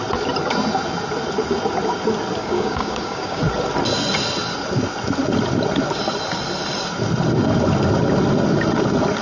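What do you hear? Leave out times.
Scuba regulator breathing heard underwater: a short hiss on each inhale.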